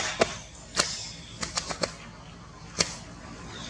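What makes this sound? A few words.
chirping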